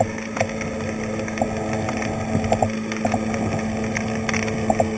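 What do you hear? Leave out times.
Steady motor hum heard underwater, with a few even pitched tones, typical of a boat engine running nearby. Scattered sharp clicks sound over it, mostly in the first two-thirds.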